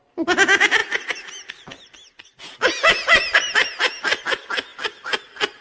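Rapid, high-pitched laughter in quick rhythmic pulses, in two runs: one beginning about half a second in, and a longer, louder one from about two and a half seconds in.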